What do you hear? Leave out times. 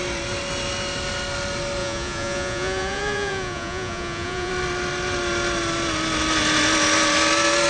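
Revell 1:32-scale Lynx radio-controlled model helicopter in flight, its motor and rotors making a high whine whose pitch rises and falls as it manoeuvres.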